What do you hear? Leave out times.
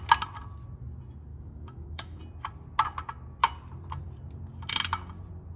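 Torque wrench ratcheting in short bursts of clicks as flex plate bolts are tightened to 35 foot-pounds, the first torque pass, over a low steady hum.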